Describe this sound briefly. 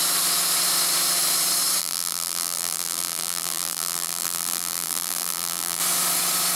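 Wood-Mizer LT35 portable band sawmill running steadily, a bright hiss over a held hum.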